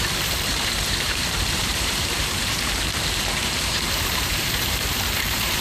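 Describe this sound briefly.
Steady, even hiss of outdoor background noise.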